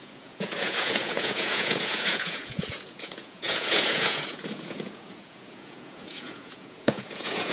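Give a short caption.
A hand rummaging through foam packing peanuts in a cardboard box.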